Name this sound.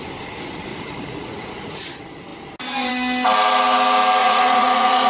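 air horn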